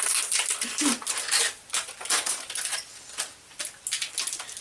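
Clear plastic toy packaging crinkling as it is handled, a string of irregular sharp crackles.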